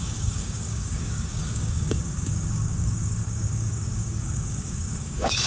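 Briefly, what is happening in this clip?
Golf club striking a teed ball on a tee shot.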